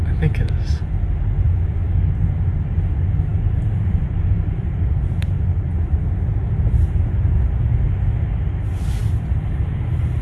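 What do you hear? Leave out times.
Steady low rumble of road and tyre noise inside a Tesla's cabin as it drives slowly through a road tunnel in traffic, with no engine sound from the electric drive.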